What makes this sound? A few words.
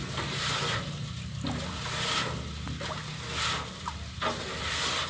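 water stirring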